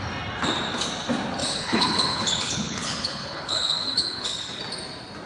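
Basketball bouncing on a gym floor during play, with many short high-pitched sneaker squeaks.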